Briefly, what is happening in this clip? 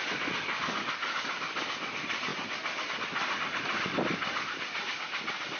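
Steam train hauled by a Hunslet Austerity 0-6-0ST saddle tank, heard from an open coach window while running: the coaches' wheels clatter over the rail joints under a steady rush of running noise and wind.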